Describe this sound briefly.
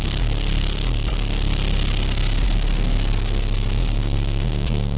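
A parked car's steady low drone, a deep hum with even overtones that holds unchanged throughout.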